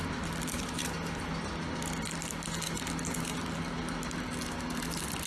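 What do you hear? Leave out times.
Fingers working open the clear plastic blister pack of a microSD card: scattered, irregular crinkles and small clicks of the plastic.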